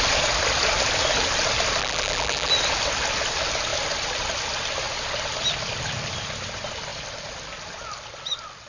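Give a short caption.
Outdoor ambience: a steady rushing hiss, like running water, that fades out gradually.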